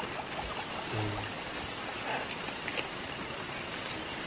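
Steady, high-pitched chorus of insects in dry bush, with a brief low hum about a second in.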